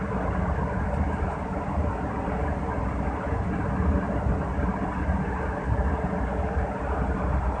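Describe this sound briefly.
Balushahi dough rounds frying in hot oil in a kadhai on a low flame: the oil bubbles around them with a faint, steady sizzle.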